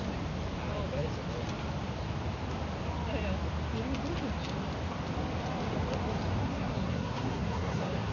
Grüntaler Straße, Soldiner Kiez, Wedding, Berlin, Deutschland - Grüntaler Straße 57a, Berlin - Soldiner Kiez' quiet corner next to Prenzlauer Berg
Grüntaler Straße 57a, Berlin - Soldiner Kiez' quiet corner next to Prenzlauer Berg. Besides faint noises from an allotment colony there are only some passers-by to be heard and the S-Bahn (urban railway) at regular intervals.
[I used the Hi-MD-recorder Sony MZ-NH900 with external microphone Beyerdynamic MCE 82]
Grüntaler Straße 57a, Berlin - Eine stille Ecke im Soldiner Kiez in direkter Nachbarschaft zum Prenzlauer Berg. Außer gedämpften Arbeitsgeräuschen aus der nahen Kleingartenkolonie sind hier nur gelegentlich Passanten zu hören, und natürlich die S-Bahn in regelmäßigen Abständen.
[Aufgenommen mit Hi-MD-recorder Sony MZ-NH900 und externem Mikrophon Beyerdynamic MCE 82]